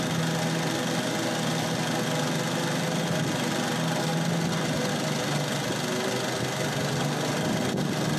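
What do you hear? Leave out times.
An engine running steadily at an even low pitch.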